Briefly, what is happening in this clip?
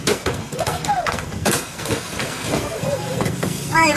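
A heavy truck idles with a steady low hum, with a few sharp knocks as the tarp and its ropes are pulled loose.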